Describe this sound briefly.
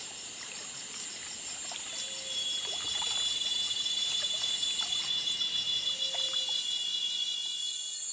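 Outdoor countryside ambience: insects trilling steadily at a high pitch.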